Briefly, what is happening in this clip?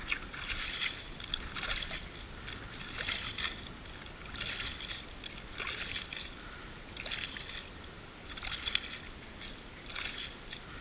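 Slotted ice skimmer scooping slush and ice chips out of a freshly drilled ice-fishing hole: repeated irregular scraping and sloshing strokes in icy water.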